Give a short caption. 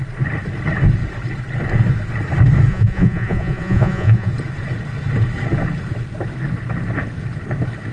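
Wind buffeting the action camera's microphone, over water rushing past and slapping against the hull of a Viper sailboat under way, with irregular knocks from the hull meeting waves.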